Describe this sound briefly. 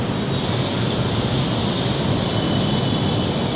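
Steady outdoor ambience.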